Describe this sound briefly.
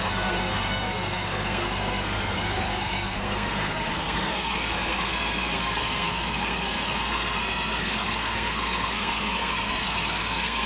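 Sawmill bandsaw running steadily and cutting a long keruing log into boards.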